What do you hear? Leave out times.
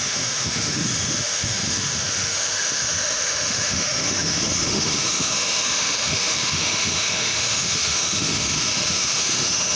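Modified backpack sprayer pump running steadily under pressure, its wand spraying into a plastic water bottle with a strong high hiss over the motor's steady hum.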